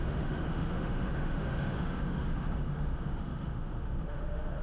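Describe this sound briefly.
Car engine heard from inside the cabin under hard acceleration on a track lap, its pitch climbing steadily.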